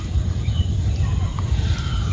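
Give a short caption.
Rural outdoor ambience.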